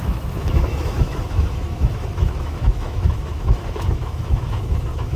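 Heavy rain falling steadily, with wind buffeting the microphone in uneven gusts that give a low rumble and a few sharper thumps.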